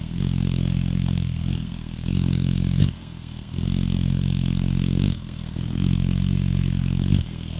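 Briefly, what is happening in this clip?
Hummingbird wings humming close by as it hovers at a nectar feeder.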